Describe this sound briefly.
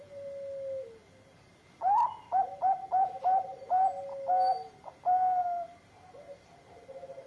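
Zebra dove (perkutut Bangkok) cooing: a soft rolling trill that runs into a held, falling note.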